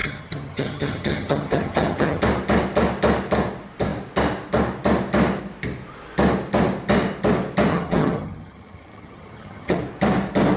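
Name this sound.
hammer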